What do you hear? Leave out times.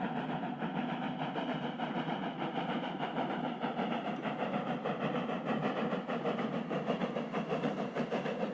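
Steam motor coach running along the track toward the listener, the sound of its engine and running gear on the rails growing steadily louder as it draws near.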